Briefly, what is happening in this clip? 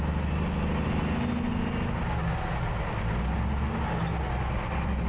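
Semi truck's diesel engine pulling under load, heard loud inside the cab. The engine note changes several times as the gears are shifted on a manual gearbox.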